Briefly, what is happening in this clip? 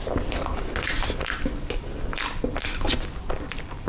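Close-miked mouth sounds of eating soft cream cake: wet chewing and lip smacks with many sharp clicks throughout. A fork scrapes cake from a foil tray.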